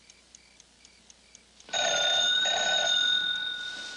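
A clock ticks faintly and steadily, and about two seconds in a telephone bell rings once. The ring comes in two quick pulses, then rings out and slowly fades.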